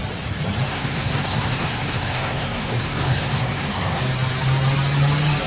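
Steady high-pitched hiss with a low droning hum underneath that steps up slightly in pitch about halfway through.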